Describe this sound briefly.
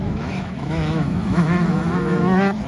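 Several 125cc two-stroke motocross bikes racing past one after another. Their engines rev high, the pitch climbing and dropping again and again as the riders accelerate and shift, with two or more engines overlapping.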